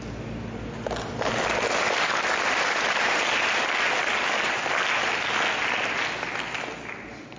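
Audience applauding, starting suddenly about a second in and dying away near the end.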